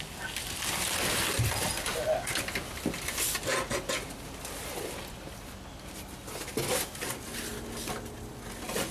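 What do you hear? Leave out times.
Irregular knocks, scrapes and rubbing of a large rubber tractor tire being worked off a steel rim that calcium chloride ballast has rusted through.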